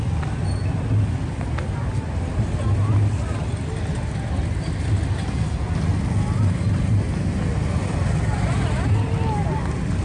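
City street ambience: a steady rumble of traffic with people talking in the background, voices a little clearer near the end.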